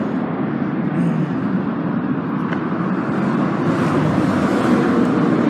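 Steady road traffic noise from cars on a busy street, growing a little louder around three and a half to four and a half seconds in as vehicles pass.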